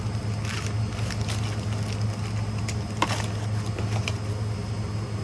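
Clear plastic product bags crinkling and rustling as they are handled in a cardboard box, with scattered short crackles, over a steady low hum.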